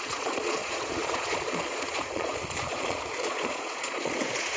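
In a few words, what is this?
water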